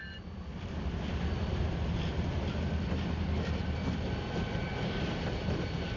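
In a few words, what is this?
train horn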